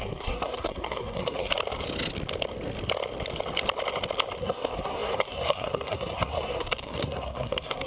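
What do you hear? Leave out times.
Mountain bike rolling fast down a rough, frosty, leaf-strewn dirt trail, heard from a camera mounted on the bike: continuous tyre noise with a dense clatter of small knocks and rattles as the bike and mount shake over the bumps.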